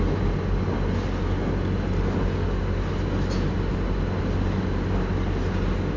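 Mortar pump mixer machine running: a steady, even mechanical hum with a low drone.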